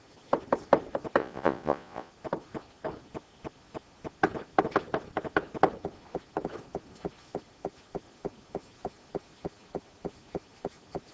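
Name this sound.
ticking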